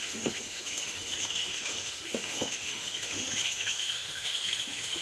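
Water pouring and gushing into a plastic tub of water, a steady splashing rush, with a few faint knocks.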